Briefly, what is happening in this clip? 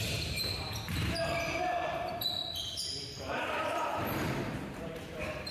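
A basketball bouncing on a wooden sports-hall floor during play, with players' shouts ringing through the large, echoing gym.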